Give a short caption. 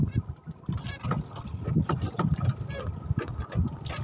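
Sea water sloshing and slapping against a small fishing boat, with scattered sharp knocks and clicks.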